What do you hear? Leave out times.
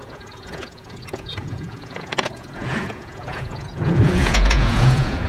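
Light clicks and knocks of carved wooden parts being handled and set against each other on a wooden model car body.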